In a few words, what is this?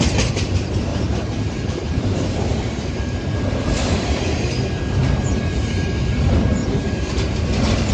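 freight train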